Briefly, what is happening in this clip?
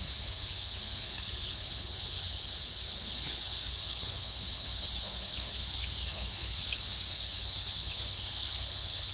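Forest insects droning steadily at a high pitch.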